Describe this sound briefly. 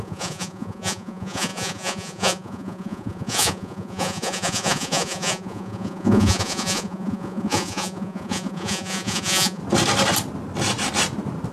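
Steel wool scratching across an oil-painted aluminium panel in short, irregular strokes, scraping back into the paint layer.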